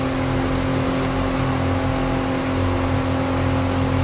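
A steady mechanical hum at a constant pitch, unchanging throughout, from a motor or fan running in the background.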